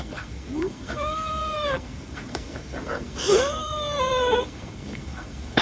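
A domestic cat meowing twice, each call drawn out for about a second, the second one sliding up at its start and dropping slightly at the end. A short rising chirp comes just before the first meow.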